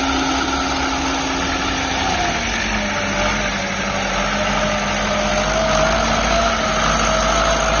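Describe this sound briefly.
Single-cylinder diesel engines of two-wheel walking tractors pulling loaded trailers, running steadily and growing louder as they come closer.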